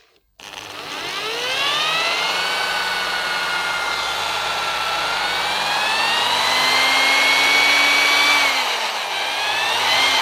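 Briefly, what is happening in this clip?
Electric drill spinning a belt-driven car alternator: after a short blip.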